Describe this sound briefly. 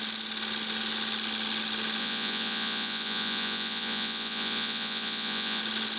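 Film projector running: a steady mechanical whir with a constant motor hum, unchanging throughout.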